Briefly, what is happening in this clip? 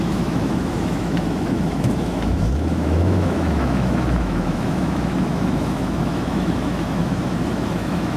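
Steady low rumble of a car engine idling.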